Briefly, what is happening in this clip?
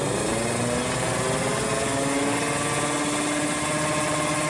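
Drag-racing motorcycle engine running on its paddock stand.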